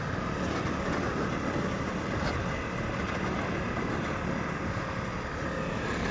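Honda CRF250L's single-cylinder engine running steadily under way as the dual-sport motorcycle rides along a dirt trail, at an even, moderate level.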